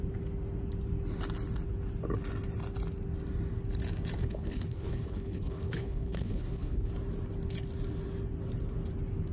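Rolling paper rustling and crinkling between fingers as ground cannabis is rolled into a joint, in short scattered crackles. A steady low hum runs underneath.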